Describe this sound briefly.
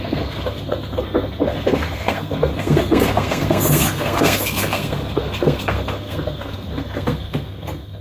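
Homemade slime and shaving foam being squished by hand on a tabletop and stirred with a spoon in a bowl.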